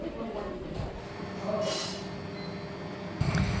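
15-inch-gauge miniature railway train running on the track: a steady low rumble with a brief hiss about two seconds in, getting louder shortly before the end.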